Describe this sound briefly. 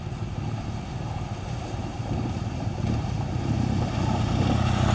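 BMW GS adventure motorcycle engine pulling through a shallow water crossing, growing louder as it nears.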